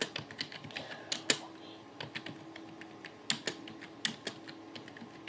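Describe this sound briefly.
Typing on a computer keyboard: irregular runs of key clicks with short pauses between them, over a faint steady hum.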